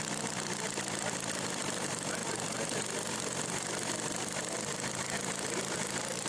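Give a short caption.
Panther Pup 2.75 cubic-inch four-cylinder model gasoline engine, with CDI ignition and zoomie-style open headers, running steadily.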